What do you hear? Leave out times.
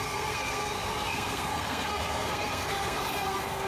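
Thameslink Class 700 (Siemens Desiro City) electric multiple unit passing through the station: wheel and rail noise with a steady whine.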